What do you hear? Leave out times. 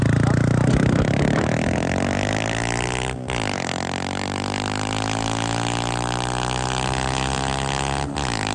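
Motorcycle engine accelerating through the gears.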